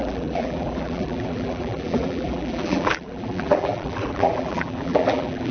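A steady low hum that stops about two and a half seconds in with a sharp knock, followed by quieter room noise with a few short muffled sounds.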